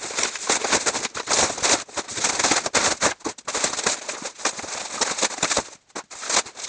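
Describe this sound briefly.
Large cardboard carton being cut and torn open and its sides pulled away: irregular scraping, rustling and crackling of cardboard with sharp snaps, pausing briefly a few times.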